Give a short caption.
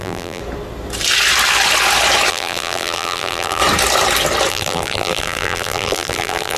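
Buttermilk and freshly churned butter pouring in a steady stream from a stainless steel butter churn into a cloth-lined bowl, to strain the buttermilk off the butter.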